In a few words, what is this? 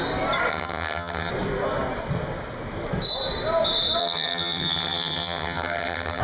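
crowd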